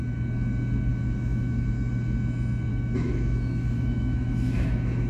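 A steady low hum with faint steady whistling tones above it, and two brief soft hisses about two and a half and four and a half seconds in.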